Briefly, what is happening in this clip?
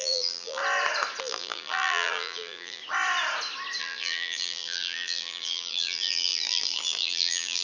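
Chorus of birds chirping and singing.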